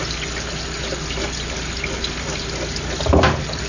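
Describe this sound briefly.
Water running in a grooming bathtub.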